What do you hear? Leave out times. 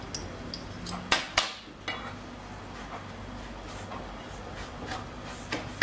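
Metal spoons stirring damp biscuit crumbs in a stainless steel bowl, clinking and scraping against the steel.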